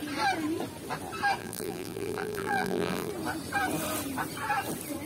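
Domestic fowl calling: a run of short honking and clucking calls, many dropping in pitch, with one longer held note near the middle.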